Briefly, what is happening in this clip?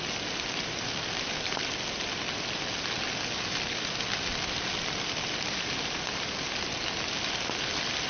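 Steady rain hitting a window.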